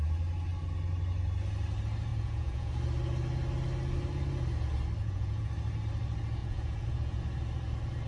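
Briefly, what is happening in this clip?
1976 Chevrolet K10 pickup's 350 small-block V8 running as the truck is driven, heard from inside the cab.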